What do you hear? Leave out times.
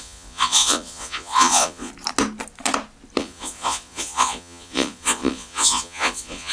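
A dark chocolate bar bitten and chewed close to the microphone.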